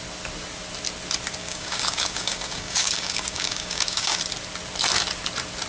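A foil trading-card pack wrapper being torn open and crinkled by hand: quiet, irregular crackling with a few louder crinkles.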